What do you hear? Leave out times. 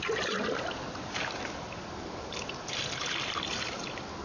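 Water trickling and pouring from a clay pot onto mud and pearls.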